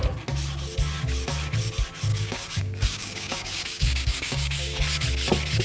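320-grit waterproof sandpaper rubbed back and forth by hand over a wooden board still wet with Watco oil, in steady scrubbing strokes: oil sanding, which works the oil deeper into the grain and smooths the surface.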